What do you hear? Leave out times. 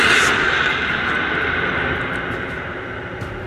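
Rockets firing from a HIMARS launcher: a loud, rough roar that starts suddenly and slowly fades.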